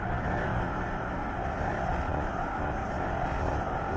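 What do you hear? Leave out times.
Dense, rumbling drone of experimental noise, thick and grainy with no clear pitch or beat, its loudness surging and ebbing unevenly.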